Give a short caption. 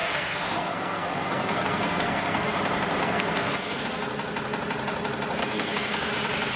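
Industrial programmable pattern sewing machine running steadily, stitching while its X-Y table moves the clamp plate.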